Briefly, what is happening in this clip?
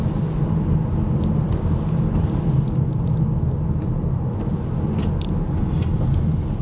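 Inside a moving car on a wet road.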